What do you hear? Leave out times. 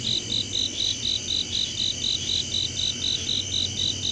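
Summer night chorus of crickets and other insects.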